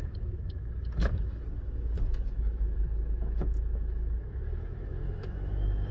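A car driving on a wet road, heard from inside the cabin: a steady low rumble of engine and tyres, with a few sharp clicks and knocks, the loudest about a second in.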